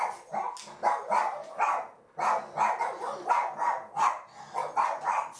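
A dog barking in a quick series, about three barks a second, with a short break near the end.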